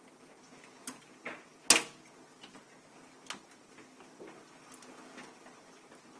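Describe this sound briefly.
Hailstones striking the window and house: scattered sharp taps at irregular intervals over a faint steady hiss.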